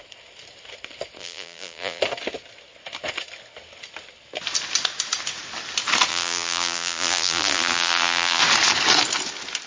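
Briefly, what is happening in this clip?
Dry leaves and loose stones crunching and crackling on a rocky trail.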